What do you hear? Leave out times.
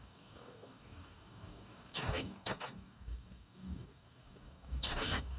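Orange-headed thrush singing.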